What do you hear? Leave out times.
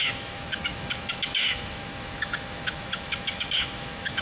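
Red-legged partridge calling: a series of short, clipped notes that come faster and build into louder clustered bursts, repeated several times.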